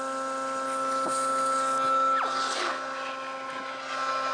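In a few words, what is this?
machine hum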